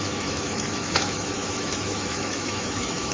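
Sliced onions frying in coconut oil: a steady soft sizzle, with a few faint ticks.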